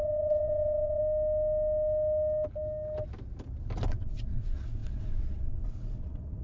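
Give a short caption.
Pickup truck's reverse park-assist alarm sounding one steady, unbroken beep tone.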